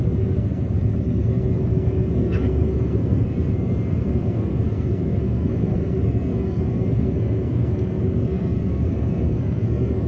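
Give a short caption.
Combine harvester running steadily while harvesting corn, heard inside the cab: a low, even drone with a steady whine above it.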